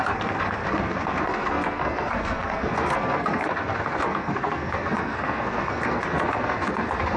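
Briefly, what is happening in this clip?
Hail and heavy rain pelting down: a dense, steady hiss with many sharp clicks of hailstones striking hard surfaces.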